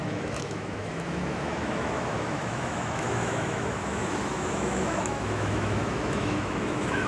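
Steady, fairly loud background rumble and hiss that stays even throughout, with a couple of short light clicks.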